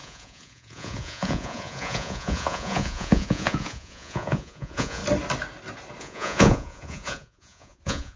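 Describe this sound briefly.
Cardboard box being opened and unpacked by hand: flaps handled and paper packing pulled out, giving a run of irregular rustles, scrapes and knocks.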